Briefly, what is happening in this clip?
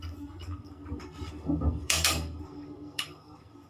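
Torque wrench working the crankshaft main bearing cap bolts on a bare Mahindra Scorpio 2.6 engine block: a few separate sharp metallic clicks and clanks.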